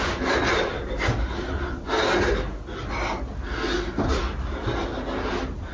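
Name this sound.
breathing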